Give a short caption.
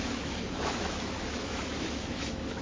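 Wind buffeting the microphone over a steady low rumble and the wash of water, typical of filming a ship at sea.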